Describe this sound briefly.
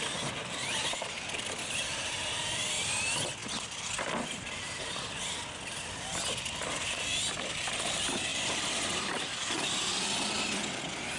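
Electric motors of radio-controlled monster trucks whining, rising and falling in pitch as the trucks accelerate and brake, over tyre noise on concrete, with several sharp knocks as they hit and land off the wooden ramps.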